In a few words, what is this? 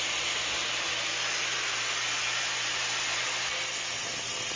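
angle grinder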